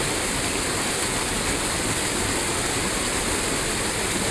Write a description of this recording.
France, Auvergne, WWTP, waterfall, night, insects, binaural